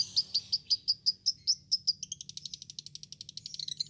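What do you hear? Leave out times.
Fischer's lovebird giving its long ngekek chatter.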